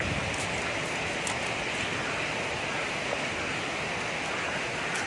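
A steady, even rushing hiss, with a low thump right at the start.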